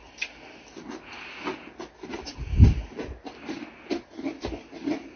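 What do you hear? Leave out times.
Shetland pony eating from a feed bucket hung on the stall wall: irregular sharp crunching clicks and rustles.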